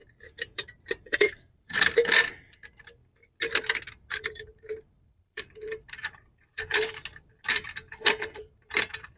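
Metal car jack being handled and worked under the car: irregular light metallic clicks and clinks, some with a brief ring.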